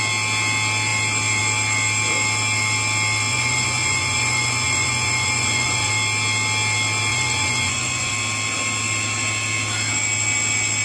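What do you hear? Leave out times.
Walter Helitronic Power CNC tool grinder running under power: a steady high-pitched whine of several tones over a low hum.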